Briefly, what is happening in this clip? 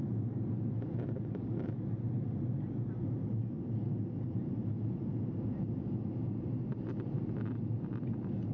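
Steady cabin noise of an Airbus A330-300 airliner on descent: a low, even rumble of engines and airflow heard inside the passenger cabin, unchanging in level.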